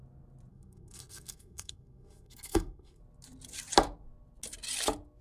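Handling sounds: a few sharp knocks and rustles as paper-wrapped ball shells are dropped into the black tubes of a wooden shell rack. The loudest knock comes about halfway through, followed by a short rustle.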